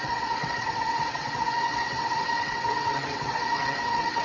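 Electric stand mixer running steadily with a constant motor whine, its beater working through a bowl of cold, unsoftened cream cheese.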